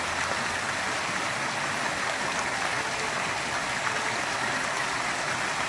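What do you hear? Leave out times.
Water jets of an ornamental cast-iron fountain splashing steadily into its basin.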